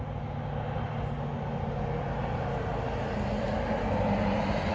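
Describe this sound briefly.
A motor's steady low hum, slowly growing louder.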